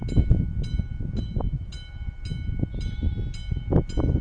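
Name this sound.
crossing bell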